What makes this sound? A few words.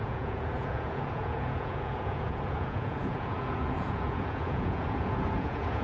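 diesel locomotive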